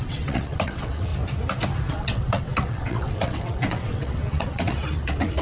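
Large knife chopping through fish fillet onto a wooden log chopping block: sharp, irregular knocks, about one or two a second, over a steady low rumble.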